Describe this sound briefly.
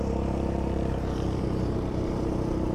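2019 Yamaha Raptor 700R's single-cylinder four-stroke engine running under way, heard from the handlebars. The engine pitch drops and climbs again as gears are shifted.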